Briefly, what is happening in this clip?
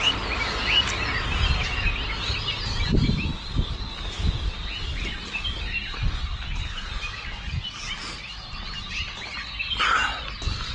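Many small birds chirping and calling in the background of a dawn chorus, over a low steady rumble. A few low knocks stand out.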